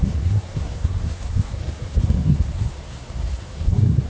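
Gusty wind rumbling on the microphone, with the rustle of a 3D leafy camouflage suit and hat as the leaf hat is pulled down over the head, and a brief knock about two seconds in.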